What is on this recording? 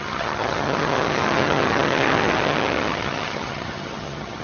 Soundscapes > Nature
Calella beach, waves